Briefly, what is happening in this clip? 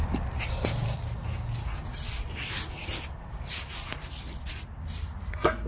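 Wind rumbling on a small handheld camera's microphone.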